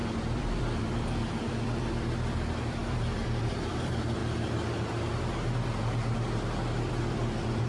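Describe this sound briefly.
Diesel engine of a SMART diesel multiple-unit railcar idling steadily beside the platform, an even, unchanging drone with a low hum in it.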